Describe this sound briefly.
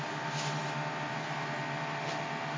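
Steady mechanical hum of kitchen equipment.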